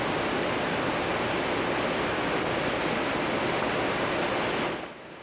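Steady rushing of river water, dropping sharply to a much quieter hiss about five seconds in.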